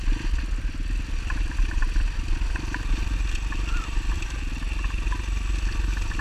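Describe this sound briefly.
Dirt bike engine running while riding a rocky dirt track.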